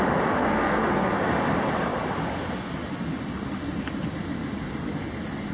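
Steady outdoor background noise: a high, even drone of insects over a low rushing noise that eases off slightly.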